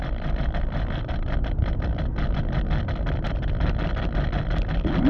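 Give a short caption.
Airflow rushing over the microphone of an RC airplane's onboard camera in flight.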